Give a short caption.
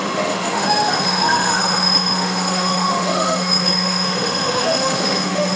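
Mitsubishi electric canal towing locomotive ('mule') giving a steady electric hum.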